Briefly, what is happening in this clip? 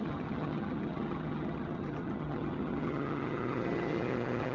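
Yamaha RD350's air-cooled parallel-twin two-stroke engine under way, climbing in pitch and dropping back at each gear change several times.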